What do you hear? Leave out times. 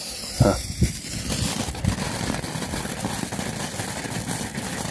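Firework ground fountains and Bengal fire burning on the pavement with a steady hiss and crackle.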